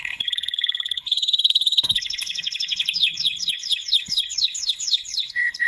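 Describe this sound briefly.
A songbird singing rapid trills of repeated falling chirps and whistled notes, in sections that start and stop abruptly.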